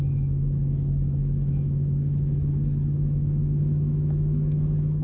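Car driving at a steady speed, heard from inside the cabin: a loud, steady low drone of engine and road noise.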